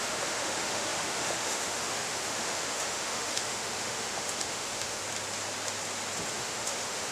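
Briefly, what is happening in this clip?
A steady hiss, with faint scattered crackles and ticks of nettle fibre being peeled from the stem by hand.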